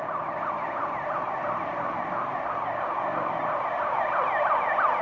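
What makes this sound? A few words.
siren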